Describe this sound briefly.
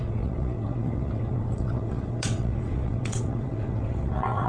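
Plastic screw cap being opened on a bottle of hydrogen peroxide and the bottle handled.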